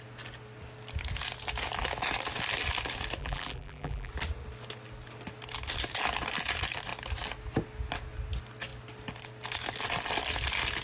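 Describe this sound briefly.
Plastic trading card pack wrappers crinkling in bouts as sealed packs are handled and picked up, with light clicks of cards and packs being set down.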